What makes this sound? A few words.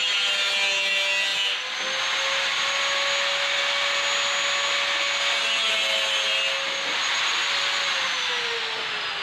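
power tool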